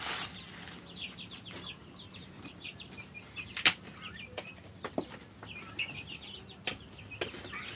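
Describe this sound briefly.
A wood cooking fire crackling and hissing, with occasional sharp knocks and clicks, and chickens clucking now and then in the background.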